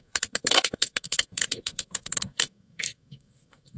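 Plastic model-kit runners rattling and clicking against each other as they are handled: a quick run of sharp clicks for under three seconds, then one more click about three seconds in.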